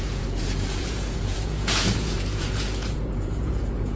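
Cotton saree being handled and folded on a table, with one brief rustle of cloth about two seconds in, over a steady low hum.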